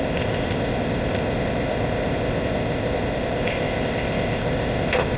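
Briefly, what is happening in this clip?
Steady room hum with a few short, sharp taps and clicks from small hobby tools and masking tape being handled on a wooden workbench.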